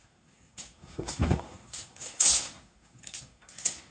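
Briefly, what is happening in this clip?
A cat clambering and pouncing on a cloth-covered sofa: irregular short scratches and rustles of paws and claws on the fabric.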